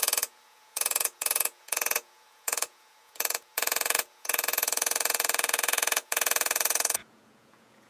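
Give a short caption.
Rapid mallet taps on a metal leather-stamping tool, tooling wet leather.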